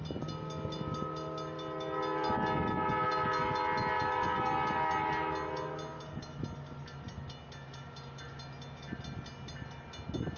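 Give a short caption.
Safetran mechanical railroad crossing bell ringing rapidly and steadily as an EMD GP39-2 diesel locomotive approaches under a low steady engine drone.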